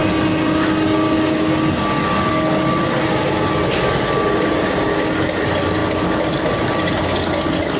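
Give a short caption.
Industrial single-shaft plastic pipe shredder running, its rotor blades chopping plastic pipe into chips: a steady dense clatter over a steady hum.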